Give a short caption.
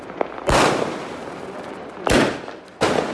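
Fireworks going off.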